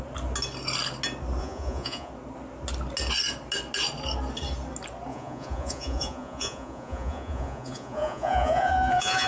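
Metal spoon clinking and scraping against glass plates, in scattered sharp clicks. Near the end a rooster crows once, one long call of about two seconds.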